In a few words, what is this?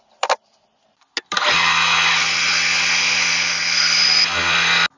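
woodworking tools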